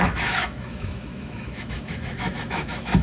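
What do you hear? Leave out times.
Kitchen knife sawing through a lemon on a wooden cutting board: quick scratchy cutting strokes, with a few knocks of the blade on the board.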